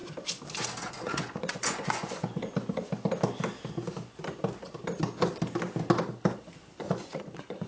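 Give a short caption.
Cavalier King Charles Spaniel puppy eating moistened kibble from a ceramic bowl: a quick, irregular run of small crunches and clicks as she chews.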